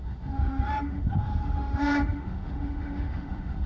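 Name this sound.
steam locomotive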